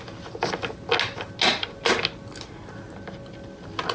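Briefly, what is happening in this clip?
Tarot deck being shuffled by hand: a string of sharp, irregular card clicks and taps.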